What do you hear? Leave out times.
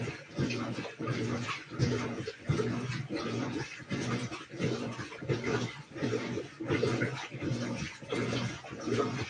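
Whirlpool WTW4816 top-load washer in its wash stage.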